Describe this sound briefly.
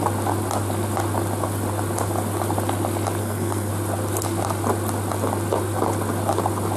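Three domestic rabbits eating hay from a bowl.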